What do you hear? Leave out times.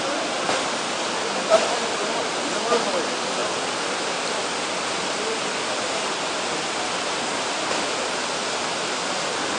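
Steady rushing of falling water from an indoor cascade fountain in a large terminal hall, with faint distant voices now and then.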